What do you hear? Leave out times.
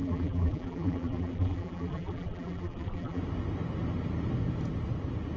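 Steady road noise heard inside a moving car: low engine hum and tyre rumble, with a faint tone that shifts in pitch a couple of times.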